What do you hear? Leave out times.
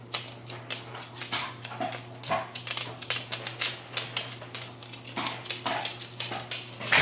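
A dog's claws clicking irregularly on a hardwood floor as it walks around.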